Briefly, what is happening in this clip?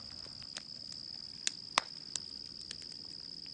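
Insects trilling steadily in one high, unbroken tone, with about ten sharp pops from a burning pile of scrap boards.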